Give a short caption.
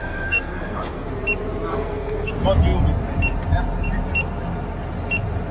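Mobile crane's engine and hydraulics running with a steady low rumble, heard from inside the cab.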